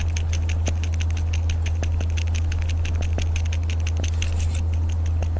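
Domestic cat purring in a loud, steady low hum, with irregular small clicks as it sucks on a rubber baby pacifier.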